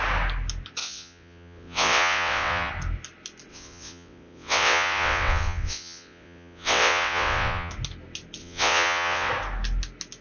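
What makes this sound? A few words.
carbine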